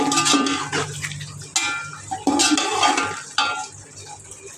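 A spoon stirring chicken pieces in wet masala in a large aluminium pot, clanking and scraping against the pot's side four or five times at an uneven pace, over a low steady hum.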